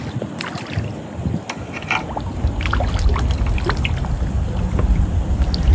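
Light water splashing and trickling at the water's edge, a scatter of small drips and splashes. From about two seconds in, a low rumble joins it and cuts off suddenly near the end.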